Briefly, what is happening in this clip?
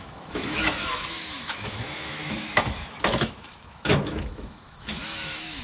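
Car body being worked apart with extrication tools: several sharp cracks and metal creaking, with a steady high-pitched whine in two stretches.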